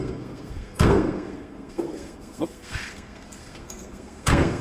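Steel trunk lid of a 1967 Camaro being shut and handled: a string of thuds and knocks, the loudest about a second in and another near the end.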